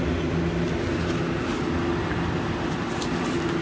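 Steady low machine hum with several held tones running throughout, joined by a few light clicks about three seconds in.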